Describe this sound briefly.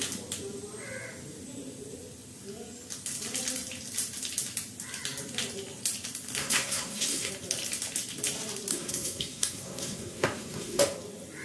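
Tempering in hot groundnut oil in a small tadka pan: seeds crackle and pop with bursts of sizzling.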